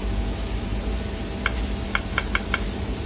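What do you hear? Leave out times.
Convotherm combi oven running with a steady low mechanical hum.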